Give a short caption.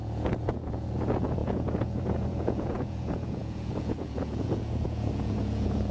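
MGA's four-cylinder engine running under way, heard from the open cockpit with wind buffeting the microphone.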